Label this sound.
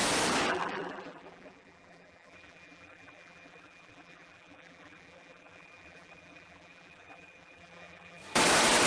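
Gatling gun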